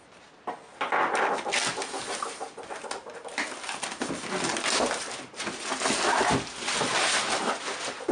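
A faint scissor snip, then from about half a second in clear plastic wrapping crinkling and rustling loudly and unevenly as it is handled and pulled out of a cardboard box.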